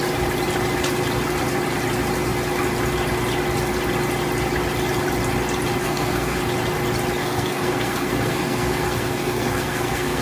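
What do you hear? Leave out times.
Aquarium filter running, water trickling steadily back into the tank, over a steady hum.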